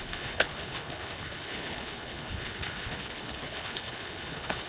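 Pancake batter and oil sizzling with fine crackles on a hot Blackstone griddle top, with one sharp click about half a second in.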